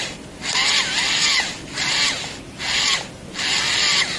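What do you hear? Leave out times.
Small yellow plastic DC gear motor turning a spiral auger bit in sand.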